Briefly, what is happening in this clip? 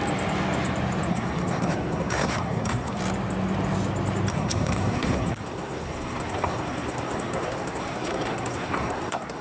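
Hand tools and metal parts clinking and clicking while a replacement vacuum pump is fitted and its bolts are turned with a wrench.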